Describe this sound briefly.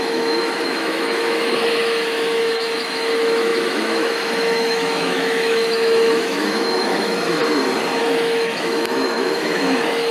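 Upright vacuum cleaner running steadily as it is pushed over carpet, a constant motor sound with a steady mid-pitched hum and a faint high whine.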